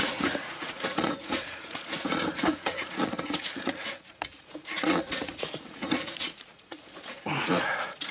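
Tongue-and-groove pliers working a brass fitting on a pressure-tank tee: irregular metal clinks, scrapes and knocks as the joint is tightened.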